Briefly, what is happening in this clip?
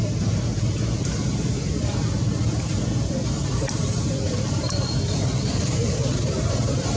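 Steady low background rumble, with a few faint, brief high clicks or chirps over it.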